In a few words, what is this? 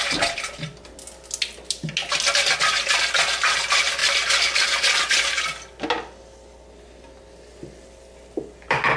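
water sloshing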